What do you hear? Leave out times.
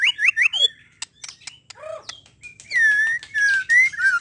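White-rumped shama singing: a run of sharp ticking notes.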